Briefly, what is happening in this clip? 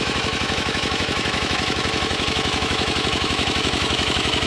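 Yanmar two-wheel hand tractor's single-cylinder diesel engine running steadily under load while harrowing a flooded rice paddy.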